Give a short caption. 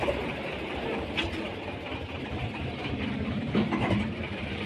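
Tractor diesel engine idling steadily.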